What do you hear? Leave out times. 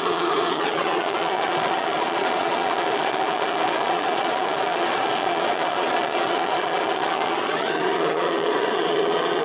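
Gas torch flame burning steadily against a silica crucible while the glaze is fired on: a loud, even rush of burning gas, with a faint tone in it that slides up and down now and then.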